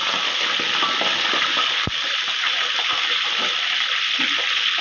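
Eggplant pieces frying in hot oil in a wok: a steady, loud sizzle, with one knock of the metal ladle against the wok about two seconds in.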